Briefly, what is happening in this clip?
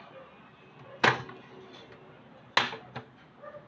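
A few sharp clicks and knocks.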